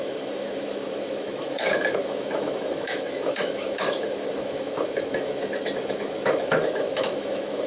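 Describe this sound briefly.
Irregular metal clinks and clanks as the steel lever, linkage and pivot bolt of a homemade reloading press are handled and unscrewed with a screwdriver, over a steady background hum.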